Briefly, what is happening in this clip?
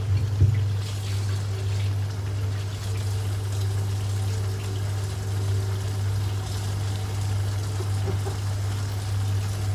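Red chili paste (sambal) frying in a wok over a gas flame.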